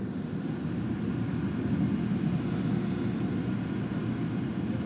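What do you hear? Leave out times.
Automatic car wash running over the car, heard from inside the cabin: a steady low rumble.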